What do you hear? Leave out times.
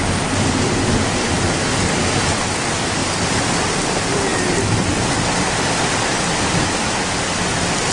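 Heavy rain falling in a steady downpour during a thunderstorm, a loud, even hiss with no distinct thunderclap.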